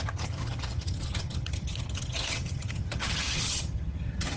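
Clear plastic packaging bag crinkling and rustling as a small part is unwrapped, with scattered small clicks and a louder stretch of rustling about three seconds in.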